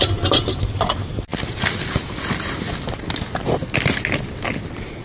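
Short clinks and knocks of a metal kettle and cup being handled by a wood fire. Then, after a cut about one and a half seconds in, scattered crunches and clicks of feet and stones on a rocky gravel slope.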